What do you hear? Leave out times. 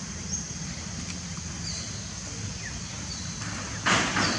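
Outdoor ambience: a steady high insect buzz and brief bird chirps over a low hum.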